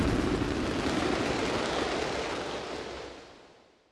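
Fireworks display: a dense, rumbling wash of aerial shell bursts that fades away to silence near the end.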